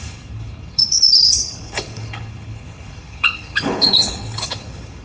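High-pitched chirping animal calls in two bouts, about a second in and again near the end, with pitch sweeping up and then dropping sharply.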